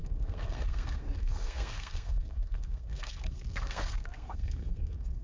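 A silver (coho) salmon thrashing in shallow water at the shore as it is landed, with several splashes, over a steady low rumble.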